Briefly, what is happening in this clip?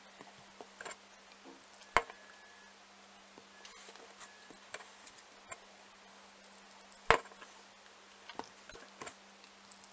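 Light plastic clicks and knocks of seedling cups being handled and set down on a plastic container lid.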